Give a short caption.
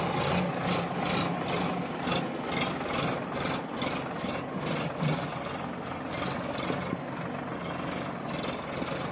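Sonalika DI 745 III tractor's three-cylinder diesel engine running hard as it hauls a heavily loaded soil trailer over rough ground.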